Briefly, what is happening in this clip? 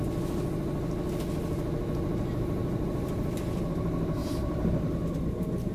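JR 185 series electric train pulling out of a station, heard from inside the car.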